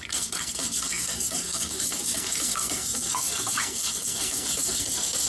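Wire whisk beating buttermilk and eggs in a stainless steel bowl: liquid swishing, with many light clinks of the whisk against the metal bowl.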